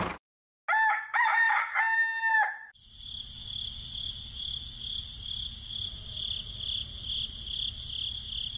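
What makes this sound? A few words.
rooster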